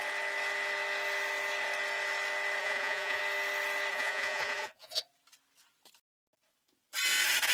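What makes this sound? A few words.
cordless drill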